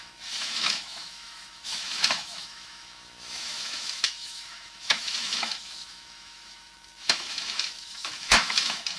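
Sewer inspection camera's push cable being fed down a clay sewer line, scraping in repeated strokes every couple of seconds, with a few sharp clicks.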